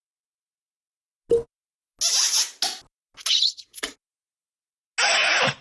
Sound effects > Objects / House appliances
FOODGware Champagne Cork Pops, X5 Nicholas Judy TDC
Champagne cork pops, some three comical ones. Nickname: 'The Wine Tester's Convention'.